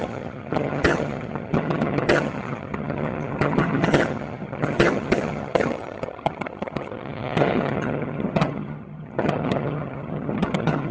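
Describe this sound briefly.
Fireworks going off in a dense, continuous barrage.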